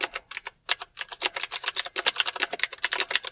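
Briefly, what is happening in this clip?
Computer keyboard typing in rapid runs of keystrokes, broken by brief pauses.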